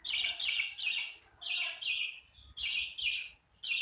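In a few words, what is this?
budgerigar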